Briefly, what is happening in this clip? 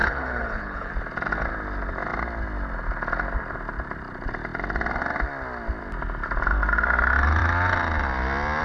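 Stadion S11 moped's 50 cc two-stroke engine running on the road.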